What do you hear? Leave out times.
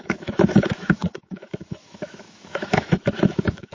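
Typing on a computer keyboard: quick, irregular key clicks in short bursts with brief pauses between them.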